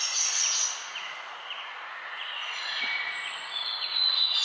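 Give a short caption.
Several birds singing and chirping, with short repeated chirps and brighter warbling phrases, over a steady background hiss of outdoor ambience.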